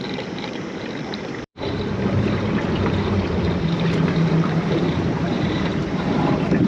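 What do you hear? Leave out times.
Small boat drifting on the water.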